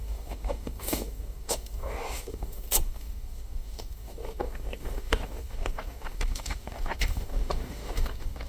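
Close-miked eating of khinkali (Georgian dumplings): irregular wet chewing with crisp crunches and small crackles, from biting and chewing a fried dumpling's browned dough.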